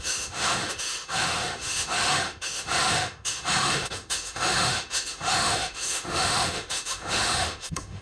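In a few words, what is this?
chain file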